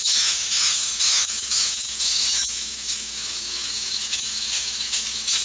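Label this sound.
aerosol can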